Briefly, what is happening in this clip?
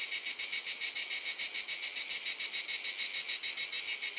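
Cricket trilling.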